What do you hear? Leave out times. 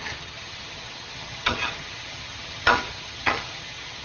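Cubed liver, tomato and onion sizzling in mustard oil on a tawa griddle while being stirred.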